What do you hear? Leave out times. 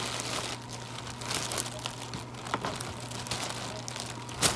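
Crab legs being cracked open and picked apart by hand, with packaging crinkling.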